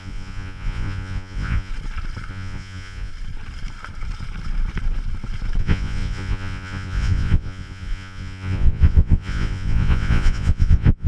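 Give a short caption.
Mountain bike riding down a leaf-covered forest trail.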